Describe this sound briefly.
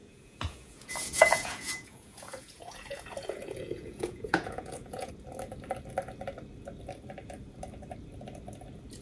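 Scattered light knocks and clicks of kitchen items being handled on a counter.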